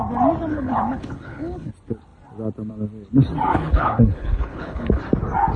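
A dog whining in several pitched, wavering calls: a long one at the start whose pitch rises and falls, then shorter calls after a brief pause.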